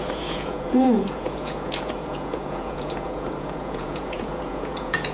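Mouth noises of someone eating a mouthful of noodle soup: chewing with wet mouth clicks, a cluster of them near the end. About a second in there is a short hummed "mm" that falls in pitch.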